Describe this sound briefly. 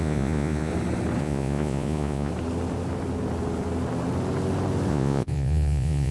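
Airboat's engine and air propeller running at speed: a loud, steady drone with a rush of wind.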